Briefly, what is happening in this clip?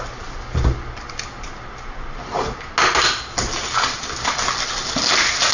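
Plastic card packaging being handled and unwrapped, with crinkling stretches and a few sharp clicks and knocks.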